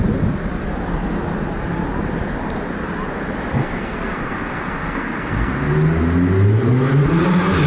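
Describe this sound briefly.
Road traffic rumbling and echoing inside a concrete road underpass.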